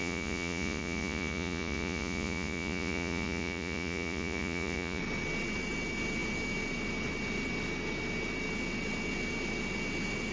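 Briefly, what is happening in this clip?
Passenger aircraft cabin noise in flight: a steady rushing engine drone with a thin, constant high whine on top.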